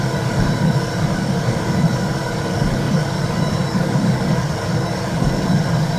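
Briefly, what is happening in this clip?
Recorded womb sound: a loud, steady low whooshing rumble that wavers continuously, with a hiss above it and a thin steady high tone.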